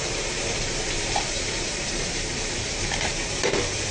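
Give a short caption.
Potatoes, peas and chicken frying in an aluminium pot on a gas burner, a steady sizzle.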